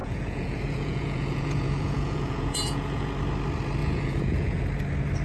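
Tilt-tray tow truck's engine running at a steady idle, with one short metallic clink about three seconds in.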